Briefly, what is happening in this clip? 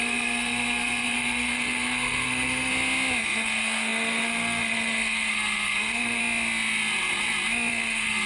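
Open-wheel racing car engine heard onboard at speed.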